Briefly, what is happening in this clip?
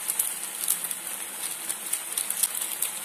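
Instant noodles simmering in water in a wide pan: steady bubbling with many irregular small pops and crackles.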